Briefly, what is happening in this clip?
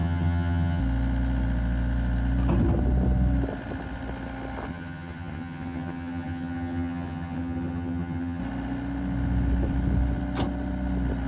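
Volvo ECR58 mini excavator's diesel engine running while the boom, arm and bucket are worked hydraulically, its loudness dipping and rising with the load.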